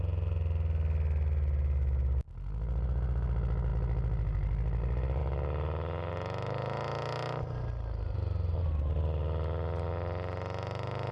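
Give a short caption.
2011 Subaru WRX STI's turbocharged flat-four exhaust note through an Invidia Q300 cat-back exhaust, heard close at the tailpipes while driving: the pitch climbs with the revs and drops back at each upshift, several times over, with short hissing bursts at some of the shifts.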